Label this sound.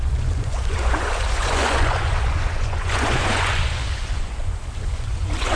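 ocean waves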